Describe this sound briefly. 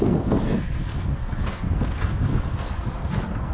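Wind buffeting the microphone with a loud, uneven low rumble, and brief snatches of people's voices now and then.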